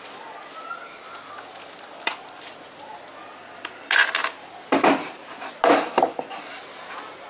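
Steel hog-ring pliers being handled and set down on a plywood board, with metal clinks and knocks. There are four sharp knocks in the second half, and the loudest is about six seconds in.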